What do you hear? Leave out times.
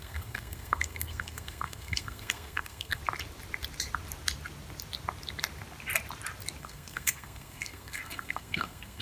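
Cat eating soft canned pâté from a china saucer: faint, irregular wet clicks of chewing and licking.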